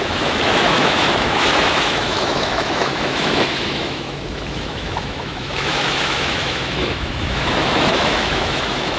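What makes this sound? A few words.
waves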